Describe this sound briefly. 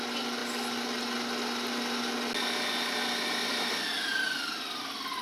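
Stand mixer motor running with its wire whisk beating egg whites and sugar into meringue, a steady whir.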